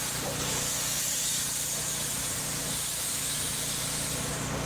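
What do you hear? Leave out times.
Steam locomotive venting steam.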